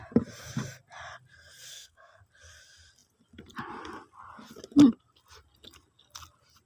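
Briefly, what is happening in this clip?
Close-up mukbang eating sounds: a mouthful of rice and vegetables chewed with wet smacks and mouth clicks, in irregular bouts with short pauses between.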